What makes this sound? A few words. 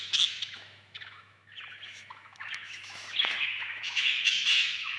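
budgerigar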